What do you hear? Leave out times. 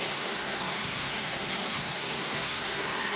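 The cart's motor running steadily and driving the roller chains over their sprockets and the newly fitted idler, a continuous mechanical whir and chain clatter with a faint whine that comes and goes. This is the first run of the completed drive train, with the idler holding the chain snug.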